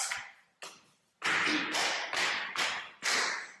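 Footsteps climbing a staircase, about two steps a second, each a sharp tap that fades quickly.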